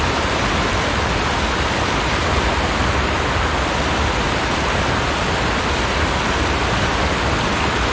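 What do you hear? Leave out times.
Steady rush of a shallow, rocky trout stream running through a riffle.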